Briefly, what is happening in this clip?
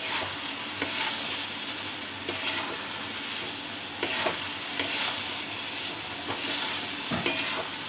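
Steel spatula stirring and scraping a thick semolina halwa around a metal kadai.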